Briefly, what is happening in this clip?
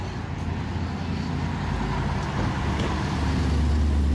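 A motor vehicle driving along the street.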